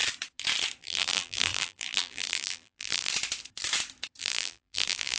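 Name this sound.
clay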